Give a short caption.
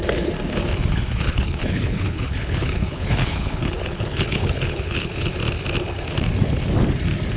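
Wind buffeting the microphone of a GoPro on a moving road bicycle.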